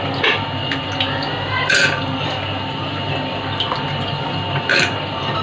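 Soaked dried peas dropped by the handful into an aluminium pressure cooker, clattering against the metal in a few sharp bursts, the loudest about two seconds in and five seconds in.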